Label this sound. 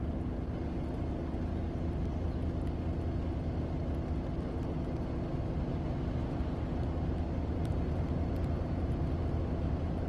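diesel locomotive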